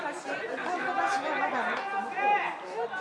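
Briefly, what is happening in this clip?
Chatter of several voices talking at once, with no single clear speaker.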